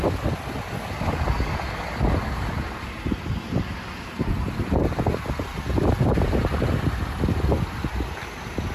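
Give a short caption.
Wind buffeting the camera microphone: an uneven low rumble with irregular thumps and gusts, swelling and easing throughout.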